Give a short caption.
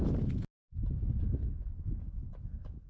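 Wind buffeting the microphone, a dense low rumble outdoors.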